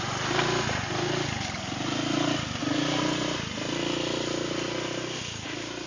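Motor scooter engine running and revving up and down as it pulls away, growing fainter near the end.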